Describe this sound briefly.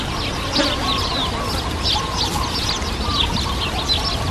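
A flock of hens clucking and murmuring softly as they forage, in scattered short low notes. A busy patter of short, high, falling chirps runs underneath.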